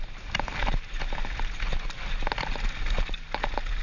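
Mountain bike being ridden fast over rough trail: a quick, irregular run of clicks, knocks and rattles from chain and frame, over a steady low rumble.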